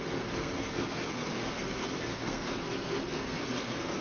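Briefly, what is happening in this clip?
Concrete mixer pump running with wet concrete in its mixing drum.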